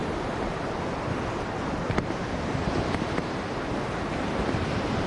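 Steady rushing of river rapids around an inflatable raft, with wind buffeting the microphone. A few faint knocks can be heard in the middle.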